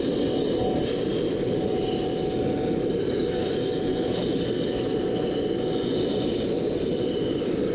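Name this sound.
leaf blower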